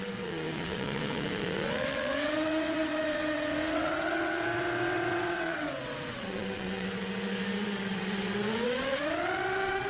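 FPV racing quadcopter's electric motors whining, the pitch falling and rising several times as the throttle changes.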